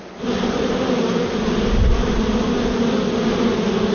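A mass of honey bees buzzing steadily, a low droning hum of many wings, starting suddenly about half a second in. A brief low thump comes about two seconds in.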